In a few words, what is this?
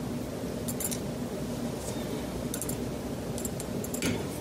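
tweezers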